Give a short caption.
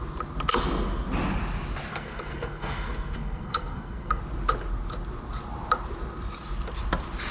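Scattered small metallic clicks and taps of hand tools and lever parts being handled while a motorcycle clutch lever is taken off its perch.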